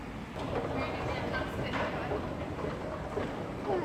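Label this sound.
urban ambience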